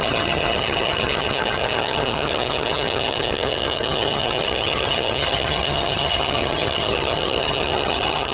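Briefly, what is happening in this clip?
Battery-powered toy train running around its plastic track: a steady whir of the small electric motor and gears, its pitch wavering slowly up and down.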